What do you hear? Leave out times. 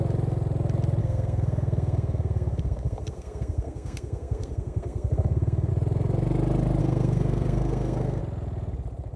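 Motorcycle engine running while the bike is ridden along a dirt track, with a few light clicks.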